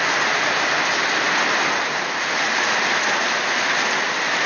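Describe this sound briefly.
Heavy rain pouring steadily onto a concrete courtyard, a dense even hiss with slight swells.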